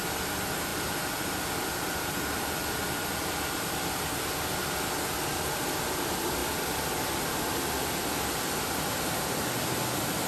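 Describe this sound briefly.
Gantry-type automatic car wash machine spraying water over a car.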